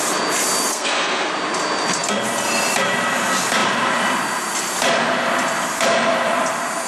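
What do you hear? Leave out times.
CNC die forging hammer striking red-hot steel in its dies: sharp metal blows come at irregular intervals over a loud, steady industrial din.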